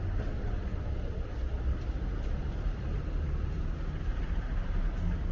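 Street traffic noise: a steady low rumble of idling city buses and passing cars.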